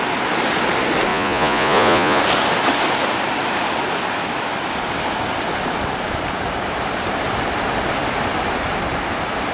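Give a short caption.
Seawater washing and churning around shoreline rocks.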